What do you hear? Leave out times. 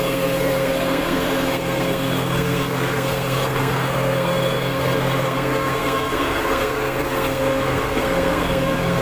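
Industrial air compressor running steadily: a loud, even machine noise with a few steady whining tones.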